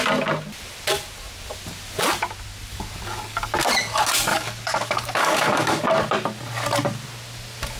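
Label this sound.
hand tool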